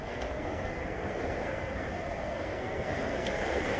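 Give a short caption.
Sea surf washing and foaming over a rocky lava shore, swelling and easing as the waves come in. Wind rumbles on the microphone.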